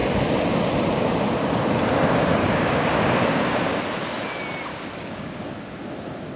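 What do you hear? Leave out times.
Sea waves breaking and surf washing up a beach.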